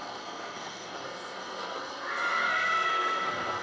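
Indoor pool hall noise of water and echo; a bit over two seconds in, a high-pitched shout or squeal from a person's voice rises briefly and is held for nearly two seconds, ringing in the hall.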